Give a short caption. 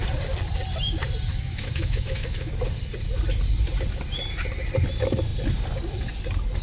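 Guinea pig chewing fresh leafy greens and rustling through the leaves and stems: a dense run of small crunching clicks.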